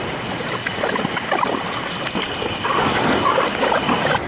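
Wood being worked with hand tools: an irregular scratching and scraping, scattered with small clicks and a couple of sharper knocks.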